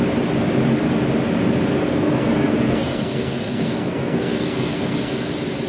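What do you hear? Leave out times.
Steady rush of spray-booth airflow with a low hum while a gravity-feed spray gun lays lacquer onto a bumper.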